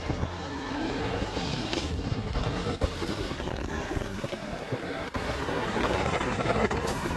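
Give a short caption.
Western Star heavy-haul truck's diesel engine running and revving while pulling a lowboy loaded with an excavator, its pitch rising and falling several times.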